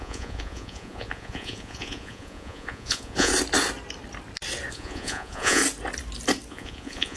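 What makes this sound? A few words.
slurping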